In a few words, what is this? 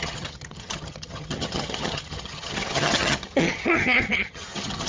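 plastic bag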